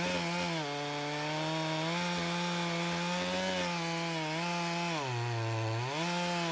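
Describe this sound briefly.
Large Neo-Tec two-stroke chainsaw cutting through a big log.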